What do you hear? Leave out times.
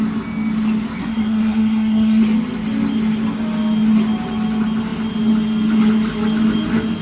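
MINGDA MD-6C FDM 3D printer running a print: a steady low hum with the stepper-motor whine rising and falling as the print head moves back and forth, and the odd faint tick.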